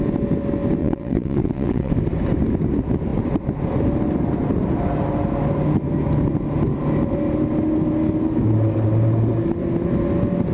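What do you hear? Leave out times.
Mazda MX-5 race car's four-cylinder engine heard from inside the cockpit under hard acceleration. Its note climbs with the revs several times and falls back at each gear change, over a steady rush of wind and road noise.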